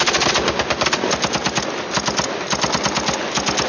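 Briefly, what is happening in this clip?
Automatic rifle firing rapid fully automatic bursts from inside a vehicle's cabin.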